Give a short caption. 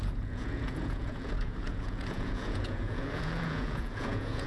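A Mazda's engine heard from inside the cabin, running and revving as the car is driven hard on a wet surface, with tyre and water-spray noise.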